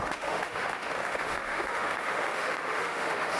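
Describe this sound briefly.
Concert audience applauding.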